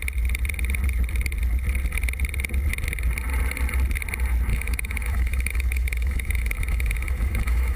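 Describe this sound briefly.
Loud, steady wind rumble on the microphone of a camera mounted on a mountain bike riding a rough dirt trail, mixed with the jolts and rattle of the bike over the ground.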